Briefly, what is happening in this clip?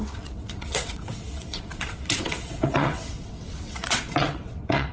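Tarot deck being shuffled by hand and cards laid down on a table.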